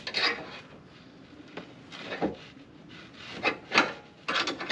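Irregular knocks and scrapes of hard objects being handled, in short clusters, the loudest knock about four seconds in.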